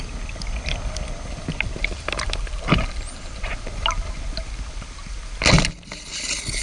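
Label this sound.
water splashing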